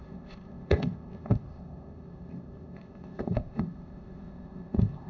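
A few scattered knocks and clicks from a 1997 Dodge Ram 2500's door being pressed and pushed shut by hand, its latch still not catching all the way.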